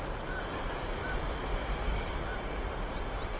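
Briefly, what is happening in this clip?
Beach ambience.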